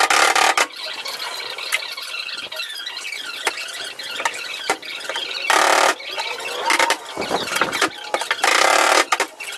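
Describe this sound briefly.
G90E stud-welding dent puller working a creased truck bedside.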